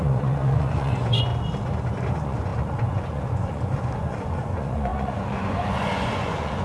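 Steady low engine hum heard from inside a vehicle moving slowly through city traffic, with street noise around it and a brief high-pitched beep about a second in.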